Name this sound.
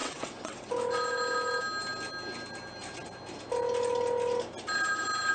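telephone ring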